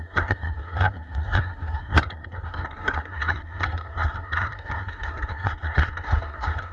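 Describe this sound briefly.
Drive motors and gearing of a homemade tracked robot running, heard close up: a steady whine over a low rumble, with rapid, continuous clicking and clattering from the tracks.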